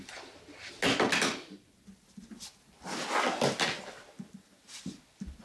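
Two short scraping and rustling noises of objects handled at an office desk, one starting suddenly about half a second in and a longer one about two and a half seconds in.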